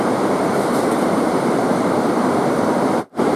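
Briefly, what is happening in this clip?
A Tama Toshi Monorail straddle-beam train running on its concrete guideway, giving a steady running noise.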